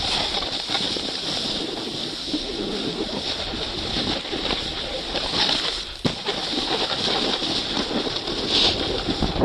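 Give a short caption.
Edges hissing and scraping over groomed, packed snow on a fast downhill run, with wind rushing over the microphone.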